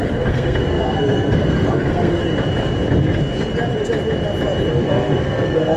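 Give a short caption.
R42 subway train running along elevated track: a steady rumble of wheels on the rails, with a constant high whine above it.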